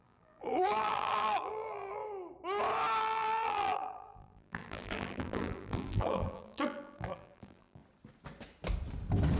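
A loud, high, wavering cry about half a second in, a fainter wavering one after it, and another loud cry about two and a half seconds in. Then a run of knocks, rustles and heavy thumps of close movement.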